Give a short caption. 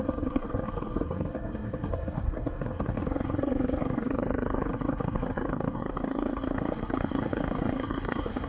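Small ATV engine running steadily while under way on a dirt track.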